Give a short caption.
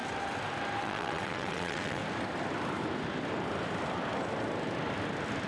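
Boeing 777-300ER's twin turbofan engines spooling up for the takeoff roll.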